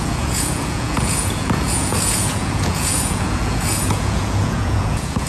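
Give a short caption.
A basketball bouncing on an outdoor hard court during one-on-one play: a dozen or so sharp, irregularly spaced thumps.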